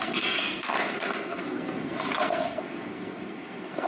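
A few scattered clicks and rustles of a plastic charging adapter and its cable and round plug being handled.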